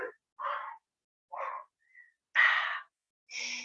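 A woman breathing hard while exercising: four short, breathy exhales about a second apart, after the tail end of a "woo" at the start.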